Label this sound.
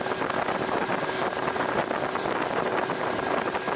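boat motor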